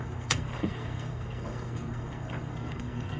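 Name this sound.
clock movement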